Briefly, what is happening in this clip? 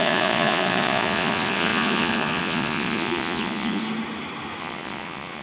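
Oscar H-set electric multiple unit pulling away from the platform: its traction motor whine rises steadily in pitch as it accelerates over the rumble of the passing cars.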